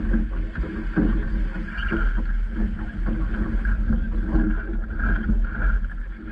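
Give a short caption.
Water rushing and splashing along the hull of a Vaucluse Junior sailing dinghy under spinnaker, with a heavy low buffeting of wind on the microphone and a few sharp knocks and slaps.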